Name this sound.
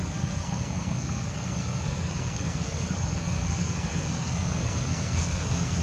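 vehicle engine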